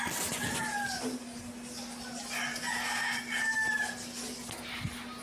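A rooster crowing twice, each crow ending in a falling note, over a steady low hum. A short knock comes near the start and two sharp clicks near the end.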